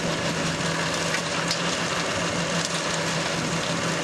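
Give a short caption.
Tractor engine running under load while driving a Valentini FR implement through stony ground, its pitch wavering slowly up and down.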